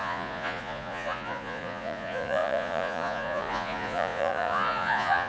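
Audience laughing and chuckling, a steady spread of scattered laughter.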